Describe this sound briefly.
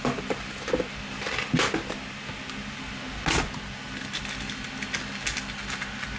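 Scattered clicks and taps of wires and small parts being handled on a silicone work mat, a few louder knocks among lighter ticks, over a low steady hum.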